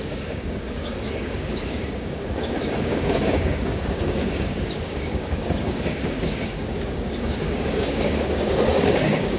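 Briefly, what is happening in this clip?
Train cars rolling past on the rails.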